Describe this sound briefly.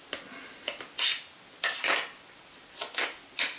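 Metal tire levers clinking and knocking against an electric scooter's wheel rim while a solid rubber tire is pried onto it, in irregular sharp clicks.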